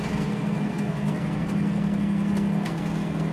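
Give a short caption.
Scania L94UB bus's CNG engine running steadily under way, heard inside the passenger cabin as a steady low drone.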